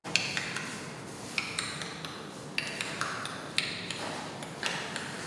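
A series of about ten light, irregularly spaced strikes on small hard objects, each with a brief high ring, over a steady hiss of room noise.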